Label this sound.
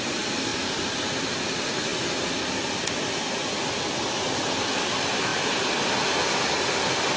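jet engine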